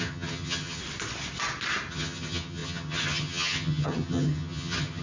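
A deck of tarot cards being shuffled by hand: irregular quick flicks and slides of the cards, with one sharper knock near the end.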